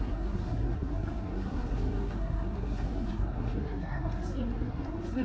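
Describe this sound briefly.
Steady drone of an idling car engine heard from inside the closed cabin, with faint voices murmuring now and then.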